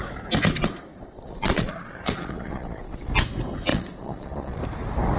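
Volley of shotgun shots fired at passing ducks: about nine sharp blasts over four seconds, several in quick succession, too many for one gun, so several hunters are firing. Wind buffets the microphone before the first shot and again near the end.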